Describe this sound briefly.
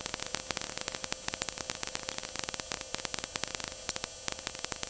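Stock car's V8 engine running flat out at steady revs, picked up by an in-car camera: a harsh, distorted hiss with a steady hum under it.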